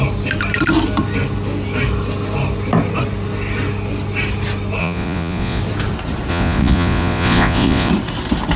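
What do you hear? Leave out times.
A thin stream of water poured into a resin reptile water bowl, with trickling, splashes and drips, and scattered sharp knocks from handling the bowl and container.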